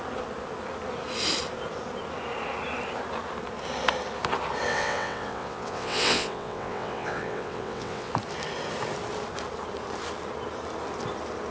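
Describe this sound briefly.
Honey bees humming steadily over an open hive.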